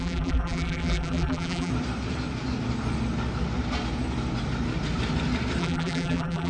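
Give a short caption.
Old tractors' engines running steadily as the tractors drive past.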